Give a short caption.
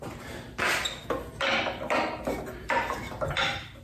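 Intermittent knocks and rattles of rubber hoses and metal piping being worked loose from the top of an engine and set down.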